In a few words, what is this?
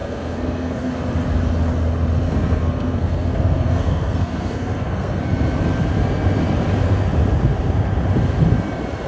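bulldozer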